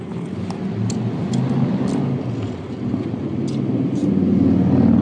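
A motor vehicle's engine running nearby, a low rumble that grows louder toward the end, with a few faint ticks over it.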